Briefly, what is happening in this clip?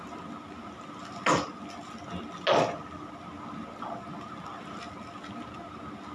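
Handling noises while Harpic toilet cleaner is added to soapy water: a short rush of noise.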